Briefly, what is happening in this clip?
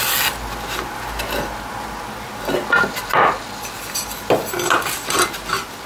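Pencil scratching lines onto a pine board in three short strokes, with several sharp knocks as a metal speed square and tape measure are set down and shifted on the wooden bench.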